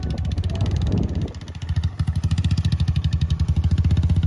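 Royal Enfield Bullet 350 motorcycle's single-cylinder engine running under load with a steady, rapid beat as it drags a wooden plank leveller across ploughed soil. It dips briefly about one and a half seconds in, then runs louder and evenly.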